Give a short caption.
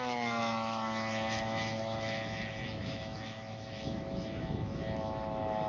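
The 3W 70cc petrol engine of a 1/5-scale RC SBD Dauntless model plane, running at speed as the plane flies past.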